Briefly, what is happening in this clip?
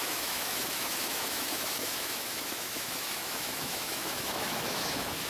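Water rushing and splashing as a car's front wheel drives through a shallow stony mountain stream, with a low engine note underneath and a few sharp knocks of stones under the tyres. Wind buffets the microphone.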